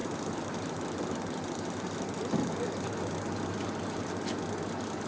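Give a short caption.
Boat engine running steadily with a low hum under a hiss of wind and water, with a few faint clicks.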